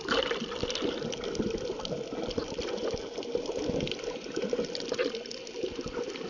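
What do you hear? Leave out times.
Underwater water noise recorded by a snorkeler's camera: a rushing wash full of small crackles and clicks, under a steady hum.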